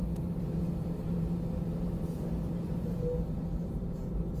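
Airbus A320 cabin noise while taxiing: a steady hum from the idling engines over a low rumble from the wheels on the taxiway.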